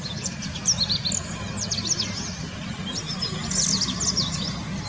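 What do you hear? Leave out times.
Many small birds chirping and trilling in forest, a steady chorus of short high calls, over a low steady hum.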